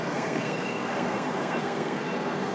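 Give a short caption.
Ruofen FLD4040 CNC router running while engraving metal: a steady high whine from the spindle over a constant hiss of machine noise.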